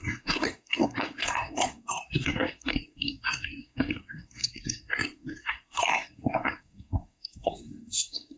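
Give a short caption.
Close-miked biting and chewing of a green tea chocolate ice cream bar, with irregular, rapid crunching of the frozen bar.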